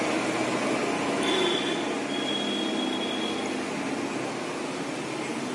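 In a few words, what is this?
traffic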